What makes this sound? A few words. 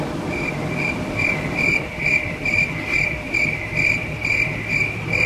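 cricket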